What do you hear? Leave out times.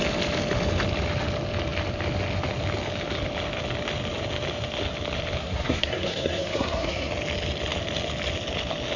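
Steady outdoor background noise with a constant mid-pitched hum and no distinct events.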